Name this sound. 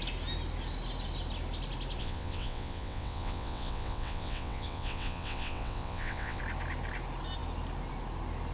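birds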